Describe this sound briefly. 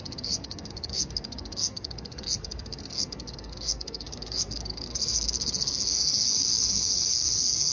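A loud chorus of singing insects.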